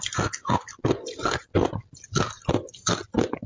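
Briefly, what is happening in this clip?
Shaved ice crunching between the teeth in a dense, irregular run of crackly crunches, with a metal spoon scraping ice in the bowl.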